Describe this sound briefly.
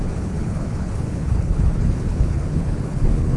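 2021 Toyota Tacoma TRD Off Road's engine running under load while its tires struggle for traction in loose dirt on a climb, heard as a low, uneven rumble through a hood-mounted camera.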